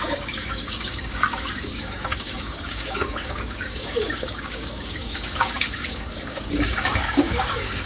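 Kitchen faucet running into a metal bowl of raw chicken pieces in a stainless steel sink, with small splashes and light knocks as hands wash the chicken.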